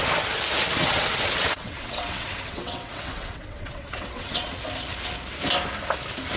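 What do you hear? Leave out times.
Gloved hands tossing and squeezing a wet banana-blossom salad in a stainless steel bowl.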